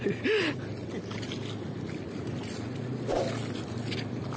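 Steady low rumble of riverside wind and water, with a few brief voices in the first moment and a single short knock about three seconds in.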